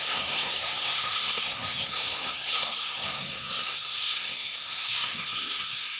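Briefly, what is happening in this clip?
Coconut worms frying in hot oil in a pan over an open wood fire, a loud steady sizzle with flames flaring off the pan.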